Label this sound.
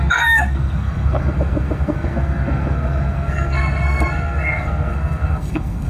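rooster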